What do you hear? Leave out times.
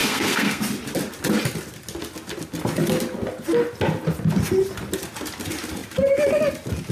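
French bulldog walking across a wooden floor, its claws clicking and tapping irregularly.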